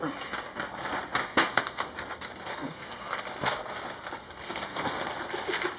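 Sheets of printer paper rustling and crackling in a run of short, sharp bursts as they are handled and turned over.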